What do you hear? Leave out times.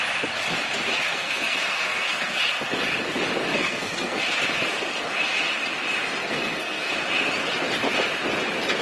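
Large articulated four-wheel-drive tractor's diesel engine running steadily under load, a continuous drone with a faint high whine.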